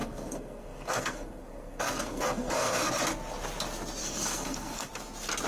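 Epson M2170 ink-tank printer running a photocopy: sharp mechanical clicks about once a second, with a longer stretch of paper-feed and print mechanism whirring about one and a half seconds in.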